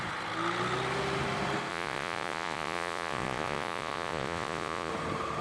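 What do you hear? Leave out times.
Kubota M6040 tractor's diesel engine running steadily under load, working a flooded rice paddy.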